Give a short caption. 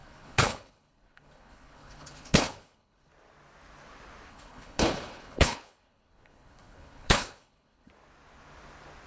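Glock 44 .22 LR pistol firing slow, deliberate single shots.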